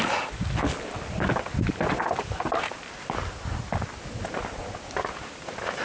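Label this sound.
footsteps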